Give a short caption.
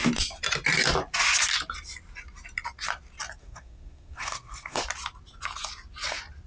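Hands handling small plastic accessories on a tabletop.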